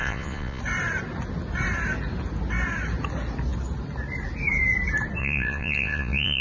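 Birds calling outdoors: one bird calls four times, about a second apart, then another sings a short phrase of rising and falling notes, with faint high chirps scattered throughout.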